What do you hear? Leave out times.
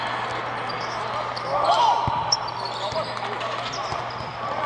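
Indoor volleyball rally: players' voices and calls, the ball being hit, and short high squeaks of shoes on the court, over a steady low hum.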